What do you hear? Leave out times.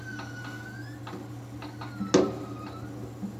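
Distant fireworks going off.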